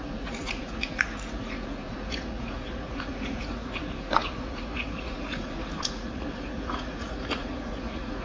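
Close-up eating sounds: chewing and crunching of fried chicken, with scattered short clicks and crackles, the sharpest about four seconds in, over a steady low hum.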